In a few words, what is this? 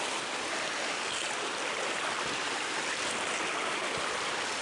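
flowing water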